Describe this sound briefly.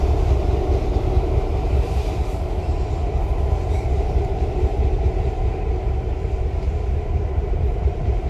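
Train running past, a continuous low rumble with a steady droning hum over it, slowly fading.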